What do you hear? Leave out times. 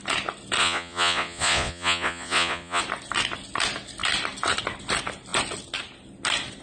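Handheld pepper grinder being twisted to grind black peppercorns.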